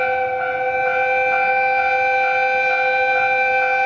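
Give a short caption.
Railway level-crossing warning alarm ringing continuously for an approaching freight train: a loud, steady, shrill ring of several tones with a fast, regular beat.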